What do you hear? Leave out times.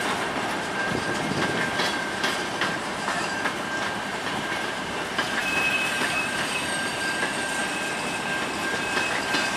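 Covered grain hopper cars of a freight train rolling past, their steel wheels clacking and rumbling on the rails.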